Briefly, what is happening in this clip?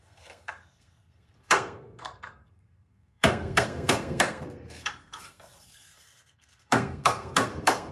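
Hammer striking the heated door hinge pin of a 1958 VW Type 2 bus to knock the stuck pin out.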